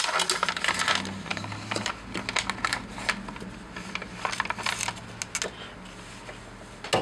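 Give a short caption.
Ampico reproducing player piano being readied: irregular clicks and rattles from the roll mechanism and controls.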